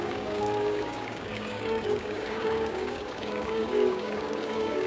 L'Aquila, Santa Maria Paganica - 2017-06-08 07-Pzza S.Maria Paganica